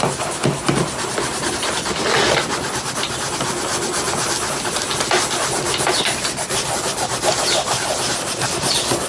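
Coloured pencils scratching faintly on sketchbook paper as a rainbow is shaded in, with a few light clicks.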